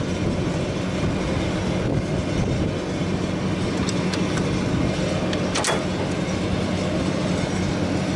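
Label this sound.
cowl latch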